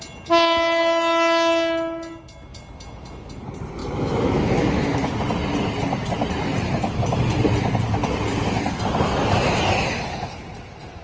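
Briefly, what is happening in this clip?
A train sounds two blasts.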